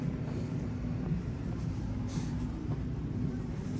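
Steady low hum of a large store's background: ventilation and refrigerated coolers running, with a brief soft rustle about two seconds in.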